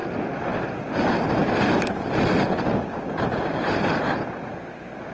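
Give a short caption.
Storm wind gusting over the microphone.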